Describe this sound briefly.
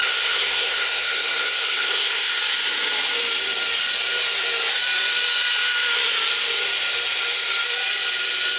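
Model 103 series electric trains running on sectional track: a steady motor whine and wheel rattle.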